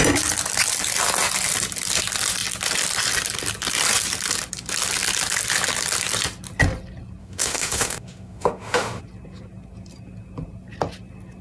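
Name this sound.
knife chopping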